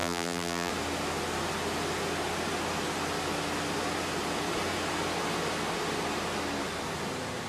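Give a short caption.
Freshly rebuilt V8 engine of a C3 Corvette running steadily and loud, with a heavy rushing noise over its low drone.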